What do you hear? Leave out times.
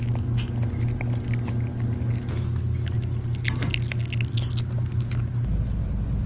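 Maltese dog eating with its head in a paper cup: many quick wet clicks of chewing and licking over a steady low hum.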